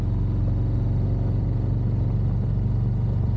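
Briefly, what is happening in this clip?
Motorcycle under way on a twisty road: steady low wind noise on the helmet or bike microphone with the engine running underneath.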